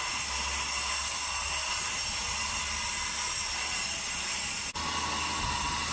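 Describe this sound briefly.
Electric angle grinder cutting into a masonry step.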